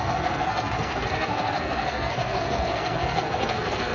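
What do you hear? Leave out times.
MTH model steam locomotive running on toy-train track: a steady motor whine over the rumble of wheels on the rails, unbroken throughout.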